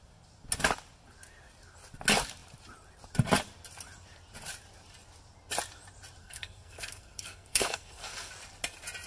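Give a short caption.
A shovel working dirt.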